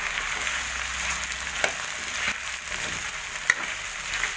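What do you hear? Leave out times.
Pork and freshly added potato cubes sizzling in oil in a metal wok, stirred with a metal spatula that clicks and scrapes against the pan every so often.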